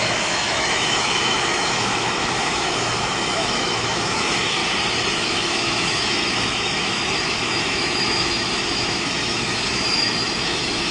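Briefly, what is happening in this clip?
Boeing 747-430 with its four General Electric CF6-80C2 turbofans running at taxi power: a steady jet rumble with a high turbine whine.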